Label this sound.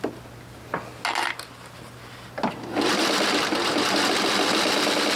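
sewing machine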